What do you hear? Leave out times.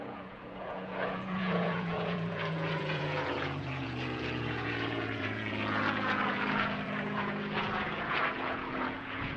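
Liquid-cooled V-12 engine and propeller of a World War II fighter making a display pass.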